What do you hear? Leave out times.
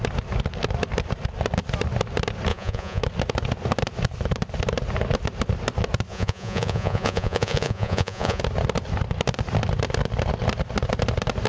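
Fireworks finale: a rapid, unbroken barrage of aerial shell bursts, the bangs overlapping one another.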